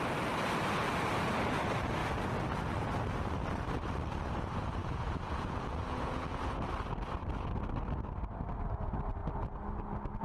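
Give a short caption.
Porsche sports car driven at track speed, heard from inside the open-window cabin: loud, steady wind and road noise.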